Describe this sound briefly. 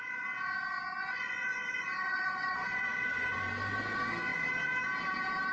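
Dutch ambulance's two-tone siren sounding continuously, alternating between a high and a low note, as the ambulance drives past on an urgent call.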